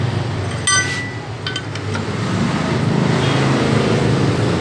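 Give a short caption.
Metal parts clinking as hands handle the exposed clutch assembly of a Bajaj Pulsar 150 engine.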